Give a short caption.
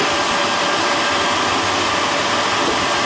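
Steady whir of cooling fans from running equipment in a server rack.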